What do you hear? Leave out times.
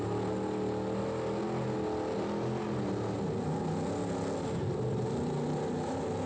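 Engines of sled-pulling vehicles running at high revs under heavy load while dragging a weight-transfer sled, the pitch rising and falling as the load and throttle change.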